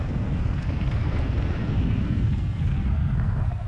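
Low wind rumble buffeting a GoPro's microphone while a downhill mountain bike rides down a dirt trail, easing slightly near the end.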